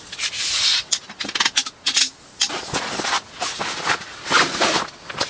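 A folding camp cot being handled for assembly: its metal poles and frame clink and knock together in a string of sharp clicks, the loudest a little past one and a half seconds in, with rustling of its fabric bed between them.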